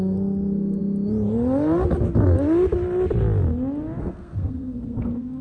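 Turbocharged Audi S5 engine, converted to a single 6466 turbo, held at steady revs. About a second in it revs up hard as the car pulls away on snow. The engine note climbs and drops several times, then settles to a steadier, quieter drone as the car moves off into the distance.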